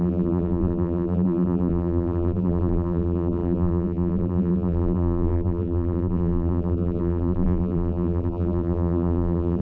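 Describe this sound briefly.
Steady wind rush over the microphone of a bike-mounted action camera, with road-bike tyre hum on asphalt at racing speed; a steady low hum runs under the rush throughout.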